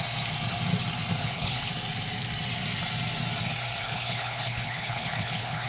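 Tap water running from a utility-sink faucet and splashing over canister filter media as it is rinsed, a steady rush over a low hum, with one light knock about half a second in.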